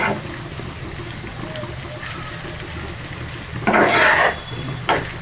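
Metal spoon stirring and scraping rice and noodles in a black frying pan, with light clinks against the pan and a louder scrape or two past the middle.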